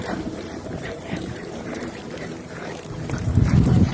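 A horse and handler walking on soft arena dirt: faint irregular scuffing steps and rustle, with a louder low rumble building near the end.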